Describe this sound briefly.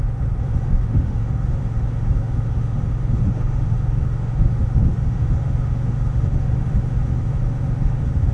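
Triumph Bonneville T120's parallel-twin engine running at a steady pace while riding, a continuous low hum and rumble.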